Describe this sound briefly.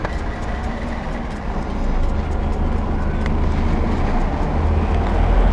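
City bus engine and road noise heard from inside the moving bus.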